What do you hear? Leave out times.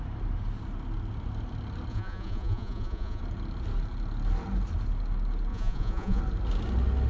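2001 New Flyer D40LF transit bus under way, heard aboard: its Detroit Diesel Series 40 engine and Allison B400R5 transmission running steadily.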